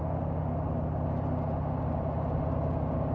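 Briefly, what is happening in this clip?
Harley-Davidson Sport Glide's Milwaukee-Eight 107 V-twin running steadily while riding along at a constant pace.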